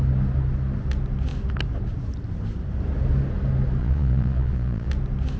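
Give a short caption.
Steady low rumble and hum of city street background, with a few faint short clicks.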